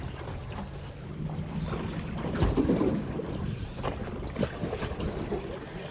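Wind buffeting the microphone and water lapping against a small fishing boat's hull, with a few sharp knocks.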